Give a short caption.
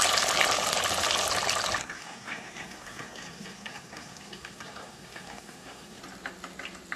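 Whole battered chicken deep-frying in a pot of hot oil, the oil sizzling and bubbling steadily.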